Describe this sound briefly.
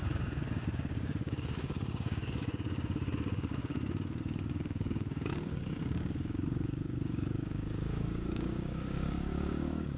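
Single-cylinder 450 cc four-stroke supermoto engine running under way, its revs rising and falling repeatedly as it is ridden, over a steady rushing hiss.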